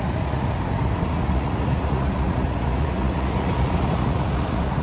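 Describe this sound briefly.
Steady low rumble of idling engines from the emergency vehicles, mixed with road traffic.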